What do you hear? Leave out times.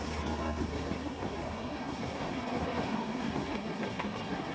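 A Humsafar Express rake of passenger coaches running past at speed: a steady rumble of wheels on rail with rhythmic clatter over the rail joints.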